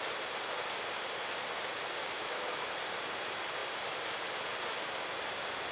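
Steady, even hiss with a faint thin high tone, no engine beat or rotor rhythm standing out: the background of a Robinson R22 helicopter in flight as heard through the cockpit intercom feed between transmissions.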